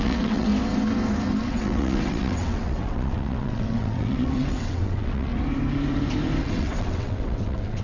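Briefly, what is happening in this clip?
Subaru WRX rally car's turbocharged flat-four engine under hard acceleration on a loose dirt course, climbing in pitch in several pulls through the gears, with tyre and gravel noise and frequent sharp clicks throughout.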